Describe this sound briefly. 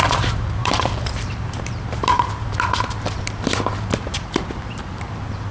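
A ball rally on a hard court.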